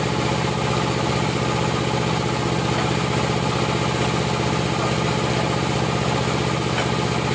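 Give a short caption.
Sawmill's engine running steadily at idle, an even hum with no change in speed and no cutting, with a few faint knocks on top.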